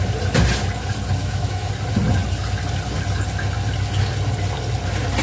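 Pot of meat, lentils and bottle gourd cooking on a gas stove, a steady sizzling hiss, with a brief click about half a second in.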